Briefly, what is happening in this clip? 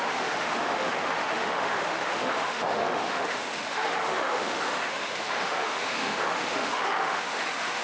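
Sawmill board-stacking machine running: chain conveyors carrying sawn boards give a steady loud mechanical clatter, with a few sharper knocks as boards shift.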